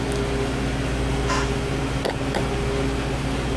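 Steady low mechanical hum, like a running appliance motor, with two sharp clicks a third of a second apart a little past the middle.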